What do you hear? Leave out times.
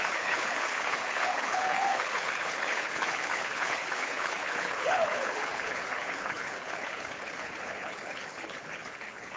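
Audience applauding.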